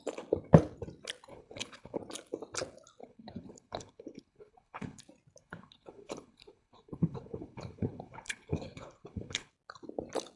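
Close-miked chewing of a person eating rice and fish curry with her fingers: soft wet chewing with many short lip smacks and mouth clicks, loudest about half a second in.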